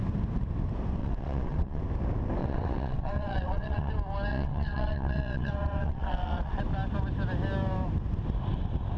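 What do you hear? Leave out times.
Wind rushing over the camera microphone of a paraglider in flight, a steady loud rumble.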